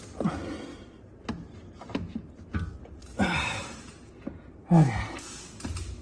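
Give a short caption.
Light metallic clicks and knocks as a clutch pressure plate and disc are shifted and rocked against the flywheel while hunting for the hidden locating pin.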